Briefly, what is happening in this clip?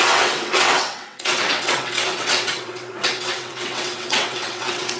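Chamberlain garage door opener motor with stripped gears starting up and running with a steady hum.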